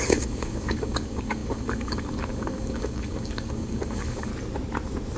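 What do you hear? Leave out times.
A person chewing soft, creamy pasta close to the microphone.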